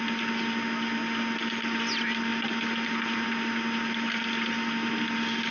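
Steady electrical hum from the nest-cam microphone with scattered faint ticks and a thin falling whistle about two seconds in. Right at the end comes a short pulsed, high chirping call from the osprey.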